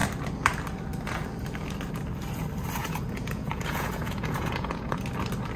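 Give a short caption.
Plastic bag crinkling and rustling as it is pulled open and squeezed to empty crab meat into a pot.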